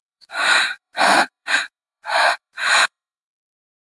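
A woman's breathing in distress: about six short gasping breaths in quick succession, stopping about three seconds in.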